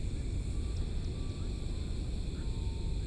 五福橋, 五結鄉利澤村 - Night of farmland
Night of farmland, Small village, Traffic Sound, Birdsong sound
Yilan County, Taiwan, 28 July 2014